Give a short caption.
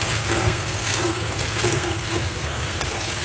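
Garden hose spraying water into a freshly charred, still-smouldering oak barrel to put the fire out: a steady hiss of spray and steam.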